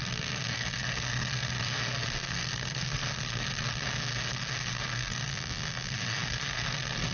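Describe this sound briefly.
Electric arc welding on the steel trailer frame: a steady hiss of the arc over a low hum.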